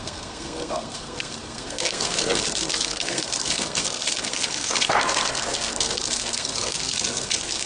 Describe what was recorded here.
Intermittent fountain at Place Hotel de Ville, Rue de l'Alzette. River Alzette flows under this street of the same name, maybe these fountains are a reminiscense on the hdden river. (Sony PCM D50)